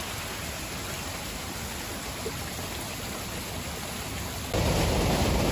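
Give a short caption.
Mountain stream water running and trickling over rocks, a steady rushing hiss.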